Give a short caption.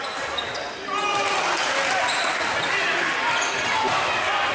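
Live gym sound of a basketball game: a ball bouncing on the hardwood court under players' and spectators' voices, echoing in the hall.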